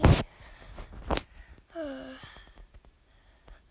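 A person crying in character: two sharp, loud sobbing gasps close to the microphone, then short whimpers that fall in pitch.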